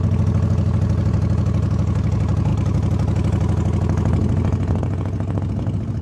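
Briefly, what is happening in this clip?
Motorcycle engine running at a steady cruising speed, heard from on the bike.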